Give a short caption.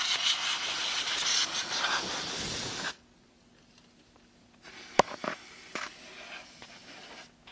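Rubbing and scraping as a wooden strip is worked along the Kilgen organ console's key contacts to clean them: a hissing scrape that grows louder.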